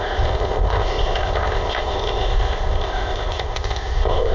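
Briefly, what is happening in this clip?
Road bike climbing slowly, heard through a handlebar-mounted camera: a steady low rumble of road vibration and wind on the microphone.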